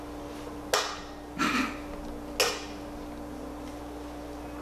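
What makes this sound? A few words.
egg cracking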